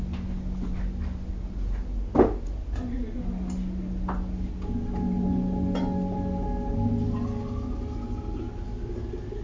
Klášterní, Česká Lípa, Česko - Tearoom
Ambient sound of Tearoom
Severovýchod, Česká republika, 30 June 2020